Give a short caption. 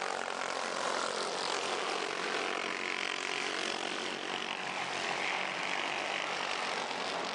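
Several racing go-kart engines at speed, a dense buzzing whose pitch repeatedly rises and falls as the karts come off and back on the throttle through the corners.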